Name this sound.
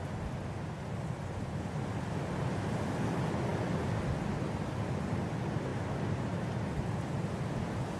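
rain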